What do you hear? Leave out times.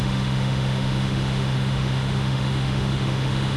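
Steady low drone of a Cessna 177RG Cardinal's four-cylinder Lycoming IO-360 engine and propeller at reduced power on landing approach.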